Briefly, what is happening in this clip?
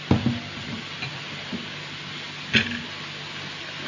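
A steel spoon knocking and clinking against steel bowls a few times while curd is scooped onto chicken.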